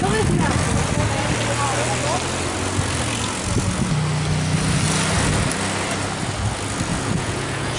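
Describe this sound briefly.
A group of cyclists riding past on a paved path.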